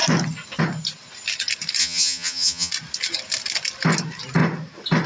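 Whole black peppercorns shaken from a small container into a pot, a crackly rattling patter. Regular low thumps come about twice a second near the start and again near the end.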